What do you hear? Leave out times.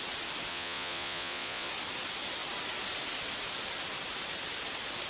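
Large diesel fuel fire in a mock ship's engine room, fed by pressurized diesel spraying from the piping: a loud, steady hiss that does not change.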